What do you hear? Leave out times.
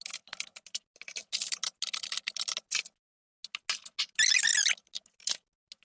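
Clamshell heat press being worked.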